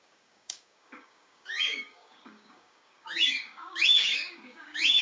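Rose-ringed (Indian ringneck) parakeet calling four times in short, rasping cries, the first one softer, with a single sharp click about a second in.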